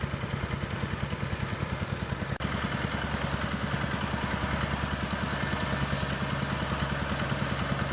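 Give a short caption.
Kubota DC-70 Plus crawler combine harvester's diesel engine running steadily with a fast, even pulse as the machine moves.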